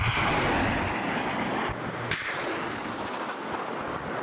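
Truck-mounted multiple rocket launcher firing: a rocket leaves the tube just after the start with a loud rushing roar of its motor that carries on, and a sharp crack a little over two seconds in.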